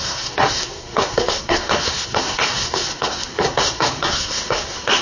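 Chalk writing on a blackboard: an uneven run of sharp taps and short scratches, about four a second, as each stroke of chalk hits the board.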